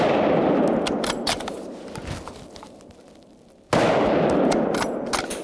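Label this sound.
rifle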